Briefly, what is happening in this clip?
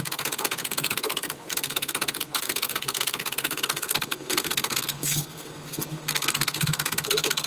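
Felting needle stabbing repeatedly through wool into a foam pad.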